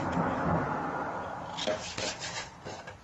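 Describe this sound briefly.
Scissors snipping small corners out of cardstock: a few sharp snips.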